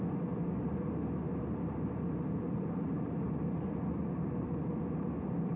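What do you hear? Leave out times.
Steady drone inside a plane's passenger cabin in flight: engine and rushing-air noise, loud and unchanging.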